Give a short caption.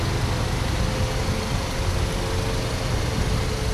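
A car engine idling steadily, a low even hum with a faint changing drone over it.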